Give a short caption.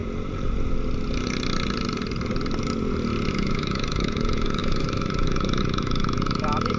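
Motorcycle engine running on a moving ride, with heavy wind buffeting the microphone.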